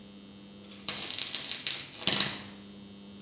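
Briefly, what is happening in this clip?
Arc welding with a homemade welder built from stacked UPS transformers: the rod strikes an arc on steel in about a dozen short crackling bursts.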